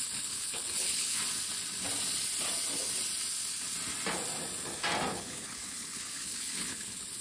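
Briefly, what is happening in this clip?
Burger patties sizzling on a gas grill.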